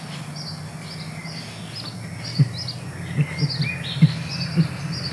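Small birds chirping repeatedly in the background over a steady low hum. A few short, soft knocks come about halfway through and again later.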